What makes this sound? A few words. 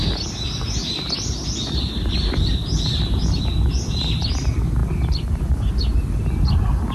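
bird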